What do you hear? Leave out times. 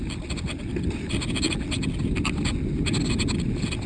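Mountain bike riding down a rough, snowy trail, heard from a camera carried on the bike or rider: a heavy low rumble with constant rattles and knocks as the bike jolts over bumps. It swells and eases.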